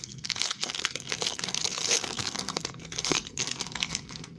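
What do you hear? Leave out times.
Foil trading-card pack wrapper crinkling and tearing as it is opened and the cards are pulled out.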